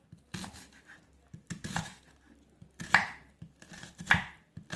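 A kitchen knife slicing through a red onion and striking a wooden cutting board, in about six separate cuts roughly a second apart.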